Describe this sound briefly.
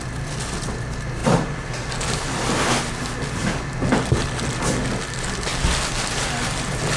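Clear disposable plastic food-prep gloves crinkling and rustling as hands press and roll a large gimbap, with a couple of short knocks.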